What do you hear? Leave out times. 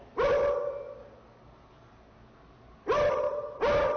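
A dog barking loudly, seven barks in all.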